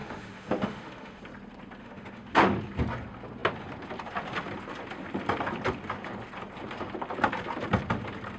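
Brash ice crackling and popping irregularly around a boat's hull, with a sharp knock of ice against the hull about two and a half seconds in and smaller knocks after it, over a steady low hum.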